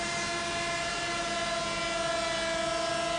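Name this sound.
cutting machine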